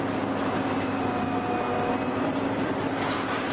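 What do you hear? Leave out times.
Y81-1600 hydraulic scrap-metal baler running.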